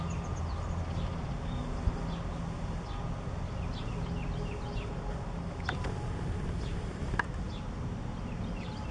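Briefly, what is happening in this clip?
Small birds chirping and calling over and over, with short quick trills, above a steady low rumble of wind or distant traffic, and a few sharp clicks.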